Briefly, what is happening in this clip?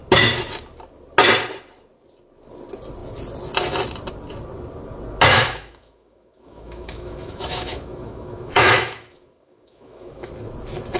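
Chef's knife slicing through crackled-skin pork belly and knocking down onto a wooden cutting board. Each cut ends in a sharp knock, about fourteen of them at uneven intervals, with short bursts of several close together.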